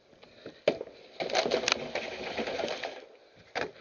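Quick footsteps scuffing over a dry, leaf-covered dirt trail with clattering of carried gear, densest in the middle, with a sharp knock about a second in and another near the end.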